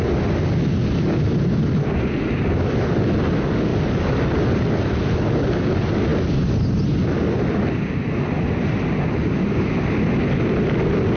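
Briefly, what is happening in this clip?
Steady drone of a jump plane's engine and propeller heard inside the cabin during the climb to altitude, a loud even rumble with no breaks.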